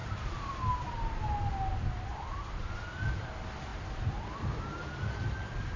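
A distant siren wailing, its pitch sliding slowly down and back up over a couple of seconds each way, over a low gusty rumble of wind.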